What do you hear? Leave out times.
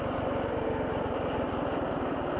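Predator 212 Hemi single-cylinder engine with an aftermarket header, driving a CVT torque converter on a Coleman CT200U mini bike, running at wide-open throttle with a steady high note near its roughly 45 mph top speed.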